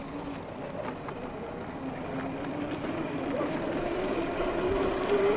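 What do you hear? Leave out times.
Small Vespa-style electric mini scooter's motor whining as it drives over dirt, the whine rising slowly in pitch and growing louder.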